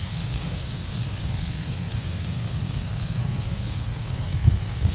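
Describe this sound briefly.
Insects singing: a steady high-pitched trill with a fainter pulsing note above it. A few faint clicks come from hands fitting a snare cable onto a bamboo pole.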